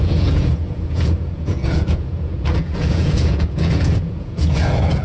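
Handling noise on a workbench: scattered light clicks and knocks as wooden dowel rods are put down and picked up, over a steady low hum.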